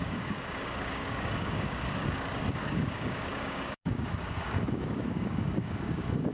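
Steady low rumble of a vehicle engine running close by, mixed with wind buffeting the microphone; the sound drops out for an instant about three and a half seconds in.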